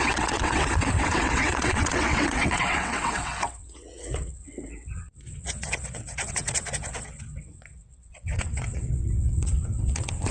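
Rustling and scratching handling noise close to the phone's microphone, with many clicks. It stops about three seconds in, leaving scattered clicks, a short near-silent gap and then a faint low rumble.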